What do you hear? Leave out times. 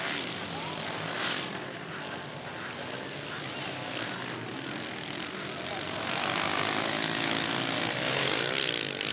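Several 110cc four-stroke, single-cylinder automatic-clutch youth dirt bikes racing on a motocross track. Their engines rev up and down through jumps and corners, the pitch rising and falling as bikes pass.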